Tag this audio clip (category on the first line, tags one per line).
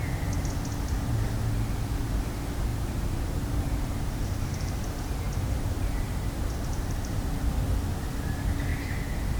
Soundscapes > Nature
Dendrophone
weather-data
raspberry-pi
sound-installation
data-to-sound
artistic-intervention
natural-soundscape
nature
modified-soundscape
field-recording
alice-holt-forest
soundscape
phenological-recording